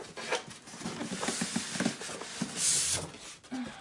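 Cardboard packaging being handled: rustling, small knocks and scraping as the flaps of a large cardboard box are opened, with two longer hissing scrapes about a second and a half and three seconds in.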